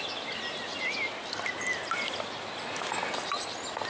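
Small birds calling in short chirps and whistles over a steady wash of stream water, with a couple of sharp clicks near the end.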